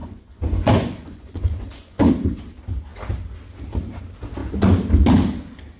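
Children's judo-style breakfalls on foam jigsaw mats: bodies and arms landing with thuds and slaps, four impacts about one to two and a half seconds apart.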